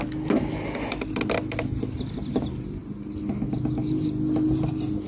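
Plastic knocks and clicks as a third brake light housing is handled against the car's roof spoiler: two sharp knocks near the start, then scattered light clicks. A steady low hum runs underneath and grows a little stronger after the middle.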